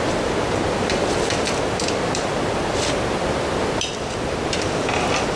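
Glass lid of a Crock-Pot slow cooker clinking and knocking as it is handled and lifted off the pot, a string of light clinks with the sharpest one about three and a half seconds in, over a steady background hiss.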